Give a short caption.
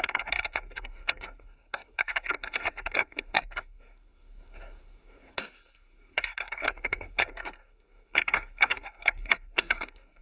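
Mosin-Nagant bolt-action rifle being handled and loaded with cartridges: repeated short bursts of rapid clicking and rattling, with a few single sharp clicks in between, over a steady low rumble.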